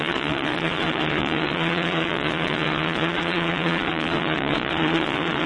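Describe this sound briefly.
Sport motorcycle engine running at a steady cruise under heavy wind rush.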